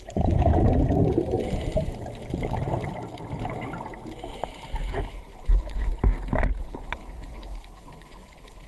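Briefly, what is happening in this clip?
Scuba breathing heard underwater.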